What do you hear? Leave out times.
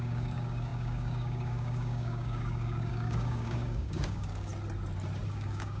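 Toyota Land Cruiser 100's V8 engine running at low speed, heard from inside the cabin as it crawls over a rocky dirt track, with light rattles and knocks.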